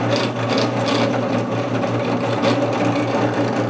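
Drill press motor running with a steady hum while a tapping-size bit is fed slowly into a polyethylene block. A few brief hissing sounds come through as the bit cuts.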